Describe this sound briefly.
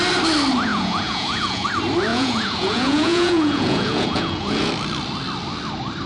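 A parade of many motorcycles and scooters riding past, engines running and revving up and down.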